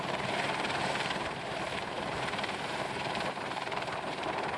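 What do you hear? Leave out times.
Helicopter hovering during aerial lift work on a chairlift tower, its rotor and engine noise continuous and steady, with a faint steady whine in it.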